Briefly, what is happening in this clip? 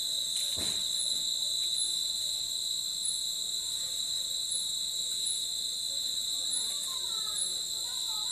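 Night-time crickets trilling in a steady, unbroken high drone.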